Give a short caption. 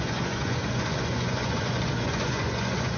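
New Holland Clayson S1540 combine harvester running steadily while cutting and threshing winter barley.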